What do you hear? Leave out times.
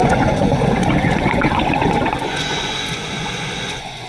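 Scuba diver breathing through a regulator underwater.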